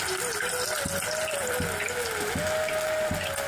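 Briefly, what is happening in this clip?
Paneer-and-gram-flour pakoras deep-frying in hot oil in a kadhai: a steady sizzle with scattered small crackling pops.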